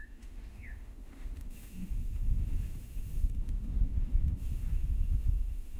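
Mountain bike rolling over a dirt trail, its tyres' low rumble growing louder as it approaches. A bird chirps briefly about half a second in.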